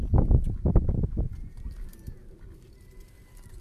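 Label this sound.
duck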